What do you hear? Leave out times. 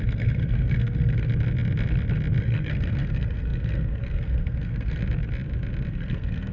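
Cabin noise of a Boeing 737-800 airliner on approach with its flaps extended: a steady rush of jet engines and airflow with a deep rumble.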